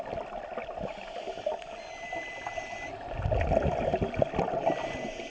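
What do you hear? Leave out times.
Scuba diver breathing through a regulator.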